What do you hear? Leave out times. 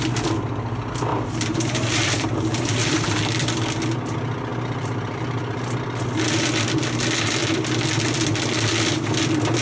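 Roller-type chicken plucking machine running: a steady motor hum, with long stretches of loud rattling, slapping crackle as the spinning rubber fingers strip the feathers from a chicken held against the roller.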